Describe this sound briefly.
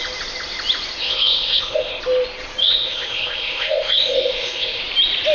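Birds singing outdoors.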